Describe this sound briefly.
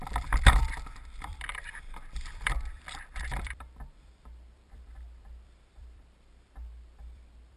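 Footsteps through dry grass while carrying a rifle with the camera riding on it: irregular crunches, grass swishing and knocks from the jostled gun over a low rumble.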